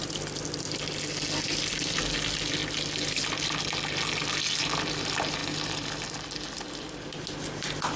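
Boiled soy mash pouring from a pot into a cheesecloth-lined strainer, a steady splashing pour of soy milk and pulp as it is strained. Near the end come a few sharp clicks as the last pulp is scraped out of the pot.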